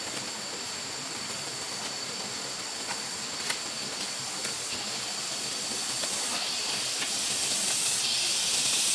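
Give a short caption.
Water running and trickling down a freshly dug earth ditch, heard as a steady hiss.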